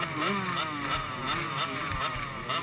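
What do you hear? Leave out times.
A line of 65cc two-stroke youth motocross bikes, the rider's KTM 65 among them, idling and blipping their throttles at the starting gate in a constant wavering rev.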